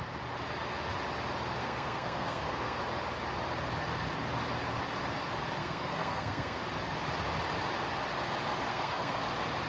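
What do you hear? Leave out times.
Diesel engines of a Class 158 diesel multiple unit idling at a platform, a steady rumble with a low hum.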